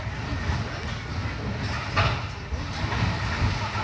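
Low, steady rumble of a slow-moving train heard from on board, with a single sharp clank about two seconds in.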